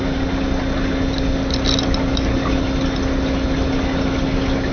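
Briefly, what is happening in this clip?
Steady low hum over an even hiss, with a few faint clicks of a screwdriver on the head bolts of a small air-horn compressor.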